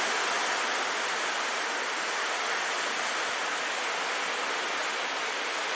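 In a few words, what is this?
applause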